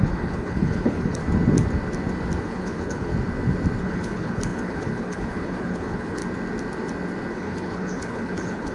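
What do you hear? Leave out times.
Barber's scissors snipping hair in short, irregular faint clicks over a steady background hum.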